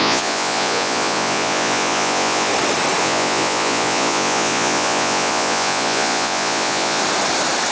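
Floodwater from a swollen river rushing and churning through a collapsed road bridge: a loud, steady roar of torrent water.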